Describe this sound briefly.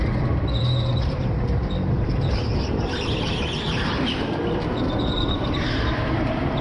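Electric go-kart at speed, its motor whine rising and falling with the throttle over a steady low rumble. Tyres squeal in bursts through the corners, four or so times.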